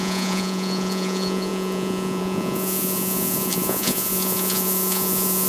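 A compact excavator runs steadily with a constant hum. About halfway in, gravel begins pouring from its bucket in a continuous hiss of small stones, with a few sharp ticks.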